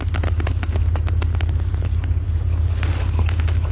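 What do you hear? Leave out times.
Steady low rumble of a car heard from inside the cabin, with many short wet clicks of someone chewing a sandwich close to the microphone.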